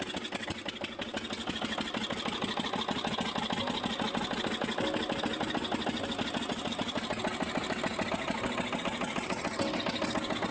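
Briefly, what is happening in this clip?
Small single-cylinder diesel water-pump engine sound, running steadily at idle with a fast, even clatter.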